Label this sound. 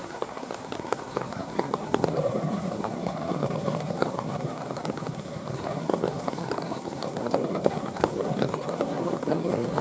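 rain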